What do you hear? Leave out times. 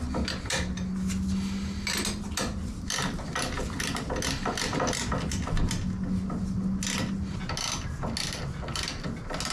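Hand ratchet clicking in runs as the crash bar's mounting bolts are snugged up, with a few louder single knocks of metal on metal in between.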